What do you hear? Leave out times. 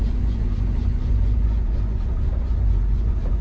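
A 1986 GMC one-ton truck's engine running steadily at low speed, heard from inside its cab.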